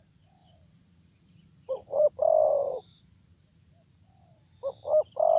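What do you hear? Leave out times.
Spotted dove cooing.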